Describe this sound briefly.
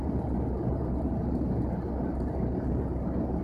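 Cabin noise of a Bombardier Dash 8-100 twin turboprop in flight: the engines and propellers make a steady, loud low drone with a steady hum tone running through it.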